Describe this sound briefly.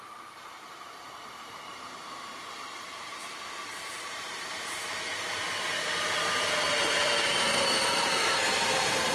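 A DB Regio class 440 electric multiple unit approaching and passing close by: wheel and rail noise builds steadily, with several whining tones that slide down in pitch as it goes past.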